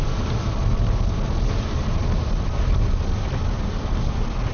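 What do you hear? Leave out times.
A car driving on a wet road, heard from inside the cabin: a steady low rumble of engine and tyres.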